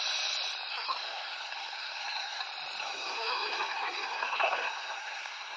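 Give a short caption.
A scuba diver breathing through a regulator underwater.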